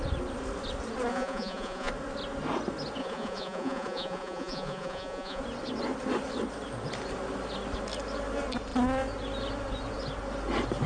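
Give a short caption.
Honeybees buzzing in a steady drone over an opened hive.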